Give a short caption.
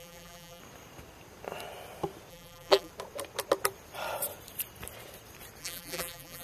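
Hand sanitizer being squeezed from a small plastic bottle into the palm, with close handling noise.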